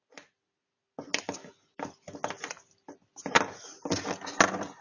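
Close handling noise: a small plastic Littlest Pet Shop figurine is rubbed, shifted and knocked by fingers right at the microphone, in a run of short scrapes and rustles with two sharp clicks about halfway through.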